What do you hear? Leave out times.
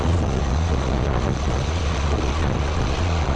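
Tractor engine and Kelly Ryan Feed-R-Wagon feeder wagon running steadily as the wagon discharges feed, a low drone under a noisy mechanical spread, with wind buffeting the microphone.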